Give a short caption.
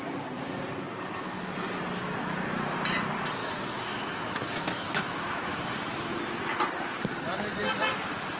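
Roadside street ambience: steady traffic noise and background voices, with scattered clinks of a serving spoon on steel pots.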